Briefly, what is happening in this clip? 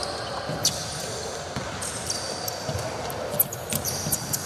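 Basketball game play on an indoor court: the ball bouncing and hitting with sharp knocks, and short high squeaks of sneakers, over a steady murmur of voices.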